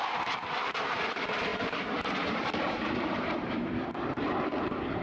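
Jet noise from a Panavia Tornado's twin RB199 turbofans during a display pass, steady and loud, sinking lower in pitch as the jet banks away.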